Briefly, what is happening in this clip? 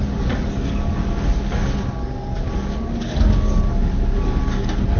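A truck-mounted hydraulic crusher arm compacting a full dumpster of cardboard and trash. The truck's engine and hydraulic system run steadily underneath, with repeated cracks and crunches as the load is crushed.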